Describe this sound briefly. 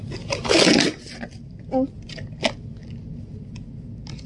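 Plastic blister packaging crackling and its cardboard backing being torn open by hand.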